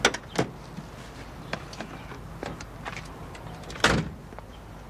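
Car door clicking open with two sharp latch clicks, a few light knocks as someone climbs out, then the door slammed shut with one loud bang about four seconds in.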